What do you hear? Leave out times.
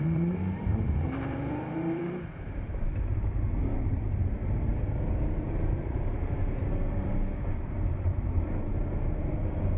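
1973 Ferrari 365 GTB/4 Daytona's 4.4-litre V12 under way.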